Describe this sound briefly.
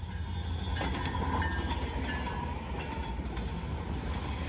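BNSF freight train passing close by: a consist of several diesel-electric locomotives rumbling past, with steel wheels rolling on the rails.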